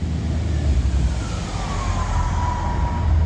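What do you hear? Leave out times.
Class 165 diesel multiple unit passing at low speed, its diesel engine running with a heavy low rumble.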